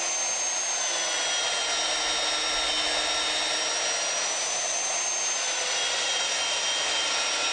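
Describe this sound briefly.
Magnetic drill press motor running under load while drilling a hole into a steel post.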